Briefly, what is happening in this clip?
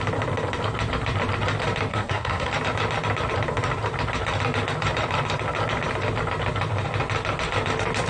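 Wooden spinning wheel running steadily as wool is spun: a continuous mechanical whir with rapid, even ticking.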